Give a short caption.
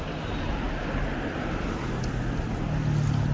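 City street traffic, with a car driving past.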